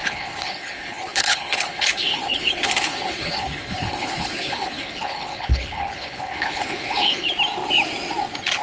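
Camera shutters clicking: a few single clicks and a quick burst in the first three seconds, one more near the end. Behind them birds keep up a run of short repeated calls and high chirps.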